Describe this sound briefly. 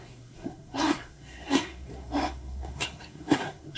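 Close-miked chewing of a crunchy cookie.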